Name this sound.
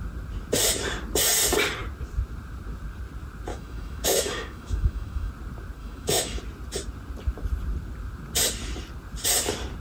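dog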